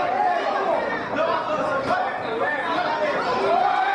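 Crowd of fight spectators shouting and chattering, many voices overlapping in a large hall.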